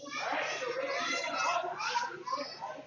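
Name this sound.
children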